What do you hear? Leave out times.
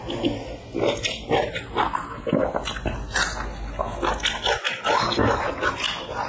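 Close-miked eating of chicken biryani by hand: wet chewing and lip smacks, many short sharp clicks in an irregular run, with fingers working rice on paper plates.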